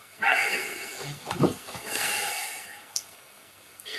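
A man sniffing whisky from a tasting glass: several quiet sniffs and breaths through the nose, from about half a second in until near three seconds, then a faint click.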